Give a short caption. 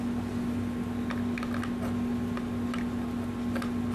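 Cordless drill-driver turning the screws in the base of a Lenovo W520 laptop.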